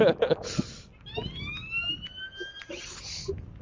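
Emergency-vehicle siren giving a single rising whoop: one upward glide that levels off and lasts about a second and a half. A short hiss follows it.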